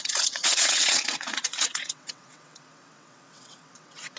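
Crinkling and tearing of a trading-card pack wrapper being opened by hand: a dense crackle for about two seconds, then faint rustling of cards near the end.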